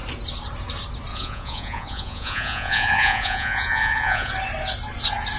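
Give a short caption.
A crowd of newly hatched chicks peeping nonstop: many short, high, falling cheeps overlapping all through.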